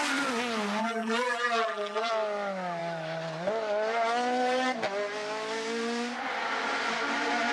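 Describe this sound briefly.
Honda Civic race car's 16-valve VTEC four-cylinder engine revving hard. The pitch climbs through each gear and drops sharply at the shifts and braking, several times over.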